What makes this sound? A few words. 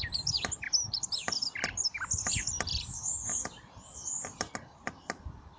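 sparrow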